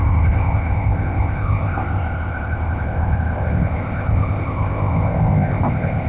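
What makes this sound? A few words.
siren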